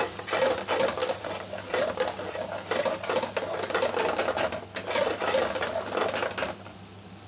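Metal spoon stirring and scraping vegetables in a metal frying pan, a rapid clatter of scrapes and knocks. The stirring stops about six seconds in, leaving the steady sizzle of the vegetables frying in oil.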